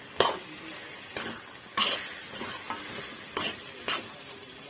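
Metal spatula stirring a thick, sizzling fruit pickle in an aluminium kadai: about six sharp scrapes of the spatula against the pan at uneven intervals, over a steady low sizzle.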